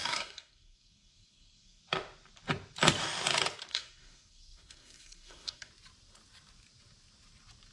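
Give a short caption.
Hand work in an engine bay.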